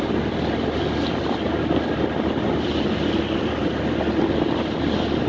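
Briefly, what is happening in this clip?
Sea water rushing and splashing along the side of a moving ship's hull.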